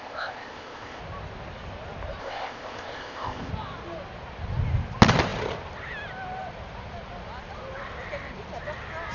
Cabourg - Fireworks on the beach